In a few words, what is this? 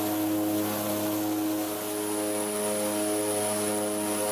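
propeller aircraft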